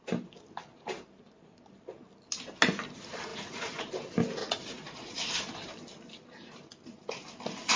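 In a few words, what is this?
chopsticks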